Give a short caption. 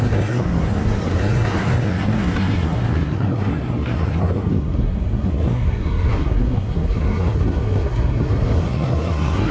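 Porsche Formula E car's electric powertrain whining, its pitch rising several times under acceleration and falling when slowing, over a heavy rumble of wind and road noise on the onboard microphone.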